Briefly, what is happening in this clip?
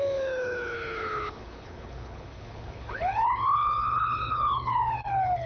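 Fire truck sirens winding up and falling in pitch, several overlapping.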